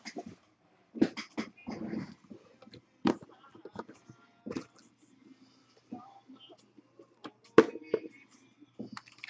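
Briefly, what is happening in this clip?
A cardboard shipping case being cut and torn open by hand.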